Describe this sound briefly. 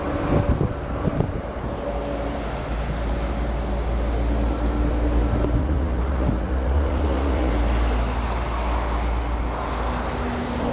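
Heavy diesel machinery running, a deep steady drone with a few held engine tones that shift in pitch now and then.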